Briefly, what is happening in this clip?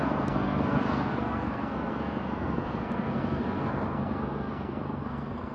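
Light helicopter flying past.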